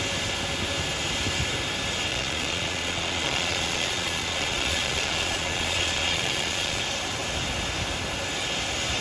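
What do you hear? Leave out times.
Rescue helicopter's turbine engines running steadily on the ground with the main rotor turning before lift-off: an even turbine whine with steady high tones over rotor and engine noise.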